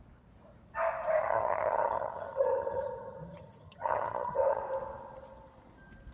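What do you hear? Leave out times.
Dogs barking in two loud bouts.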